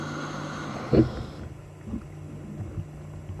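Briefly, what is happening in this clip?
Underwater scuba recording.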